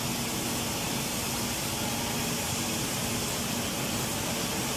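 Steady hum and hiss of woodworking factory machinery, with a faint low tone held throughout.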